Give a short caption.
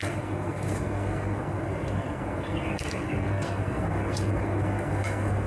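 Cooked crab being cracked and pulled apart by hand, with scattered sharp shell cracks and clicks, over a steady low hum.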